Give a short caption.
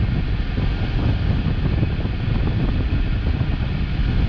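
Steady low rumble of a car idling at a traffic light while cross traffic passes, with wind noise on the microphone.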